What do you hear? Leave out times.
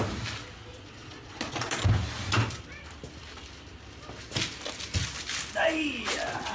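A cardboard box being handled and opened: scattered knocks and thumps.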